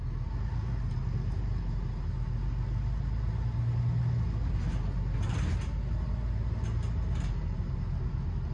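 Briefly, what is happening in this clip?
London bus running, its engine rumbling low and steadily, swelling and easing as it pulls away and slows, with a faint rising and falling whine.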